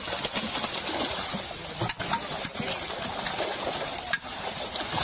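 Many fish thrashing and leaping in a crowded seine net in shallow pond water: dense splashing and splattering, full of short sharp splashes throughout.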